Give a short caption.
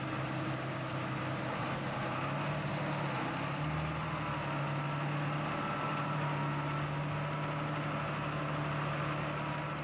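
John Deere 8200 tractor's diesel engine running steadily as it packs chopped corn silage.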